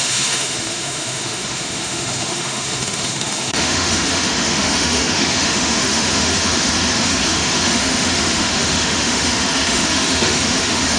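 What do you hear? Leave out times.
Cucumber slices and fish cake sizzling in a hot wok while a wooden spatula stirs and turns them, with frequent light ticks and scrapes of the spatula against the pan.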